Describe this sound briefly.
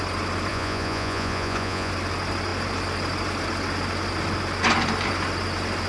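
Heavy construction equipment's engine idling steadily.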